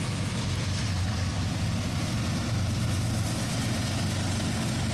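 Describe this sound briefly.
Two GE diesel-electric locomotives, a C44-9W and an ES44C4, passing close by with a loud, steady, low engine drone.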